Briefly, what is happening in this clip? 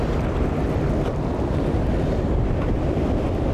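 Steady rush of a fast, broken river current running past rocks, with wind rumbling on the microphone.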